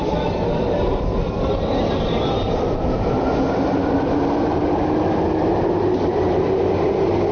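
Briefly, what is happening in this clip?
Tokyu 8500 series electric train pulling out of the station: its traction motors whine, rising steadily in pitch as it gathers speed, over a continuous rumble of wheels on rail.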